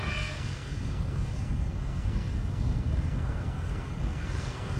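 Light aircraft's propeller engine running as the plane taxies on grass, half buried under heavy wind rumble on the microphone.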